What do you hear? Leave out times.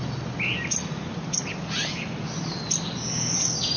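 Bird chirps with a rapid high trill.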